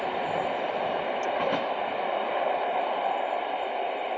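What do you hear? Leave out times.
Diesel train running away into a tunnel, its engine and rail noise a steady rumble that fades slowly.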